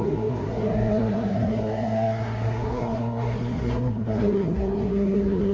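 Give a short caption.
Renault Clio 197's 2.0-litre four-cylinder engine pulling hard on track, heard from inside the cabin.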